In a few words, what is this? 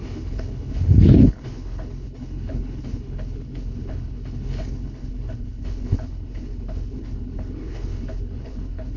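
car blinker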